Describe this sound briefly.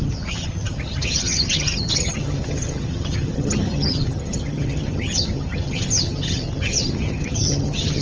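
A flock of European starlings calling: short, sharp chirps, squawks and whistles, growing busier as the birds gather to feed. Under the calls runs a steady low hum.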